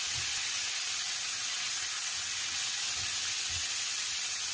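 Bitter melon pieces frying in hot oil in a nonstick frying pan, a steady sizzle, while a spatula stirs them, knocking low against the pan a few times.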